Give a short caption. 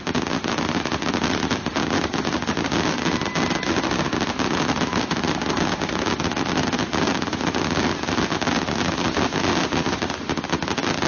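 Fireworks display in a dense barrage: many shells and rockets bursting at once, a rapid, unbroken run of overlapping bangs and crackles.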